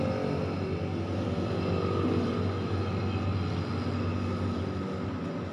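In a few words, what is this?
engine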